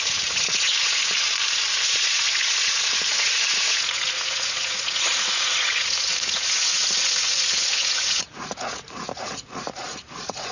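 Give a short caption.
Fish slices frying in hot mustard oil in a metal karahi.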